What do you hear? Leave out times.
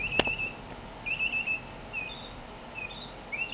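Northern mockingbird singing: a string of varied short phrases, each a quick run of repeated notes, with short pauses between.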